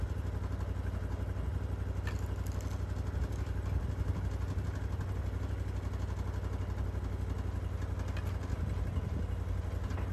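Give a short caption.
Portable bandsaw mill's gasoline engine idling steadily, with the saw not cutting.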